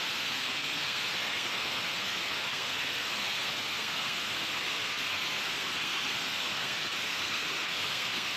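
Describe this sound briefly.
Several long hanging strings of firecrackers burning down together: a very loud, dense crackle in which the single bangs merge into one steady rattle, unbroken throughout.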